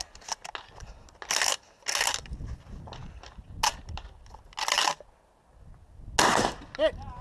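A string of shotgun shots, about five, fired at uneven intervals over some five seconds, with the last one the loudest.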